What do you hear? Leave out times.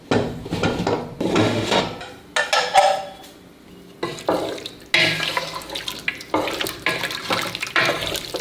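A spatula scraping and knocking against the metal sides of a pressure cooker pot in irregular strokes as raw mutton pieces are tossed with oil and spice pastes, with wet squishing of the meat. Later, after a short pause, the same stirring goes on through cooked, saucy mutton curry.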